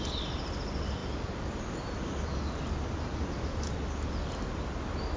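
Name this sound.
bird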